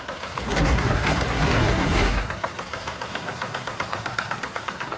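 Small engine running: louder and deeper for a couple of seconds, then settling into a steady, rapid ticking idle.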